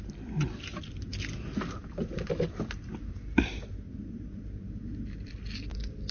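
Metal fishing pliers clicking and scraping, with small knocks of handling, as a deep-swallowed hook is worked out of a small fish's mouth. Under it runs a steady low rumble.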